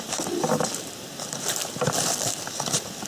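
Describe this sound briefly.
Rustling and snapping of dry leaves and twigs in forest-floor litter as someone moves and crouches, with a few sharper crackles and soft knocks.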